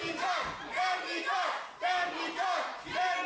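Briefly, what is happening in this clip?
Lucha libre crowd chanting in unison.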